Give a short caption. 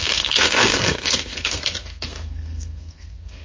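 Foil booster pack wrapper crinkling and tearing as it is pulled open by hand.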